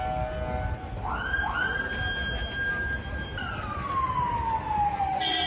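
Emergency vehicle siren: a tone rises quickly to a high pitch about a second in, holds for about two seconds, then winds slowly down. Street traffic noise runs underneath.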